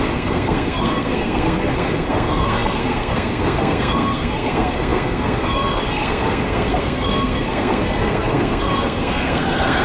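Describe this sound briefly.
Tobu 50090-series electric train rolling slowly into the station alongside the platform, a steady rumble of wheels on rails as it pulls in to stop.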